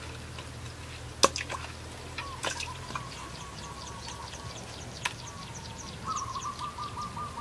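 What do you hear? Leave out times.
Scattered knocks and clinks of metal pots and utensils being handled, with water splashing and pouring.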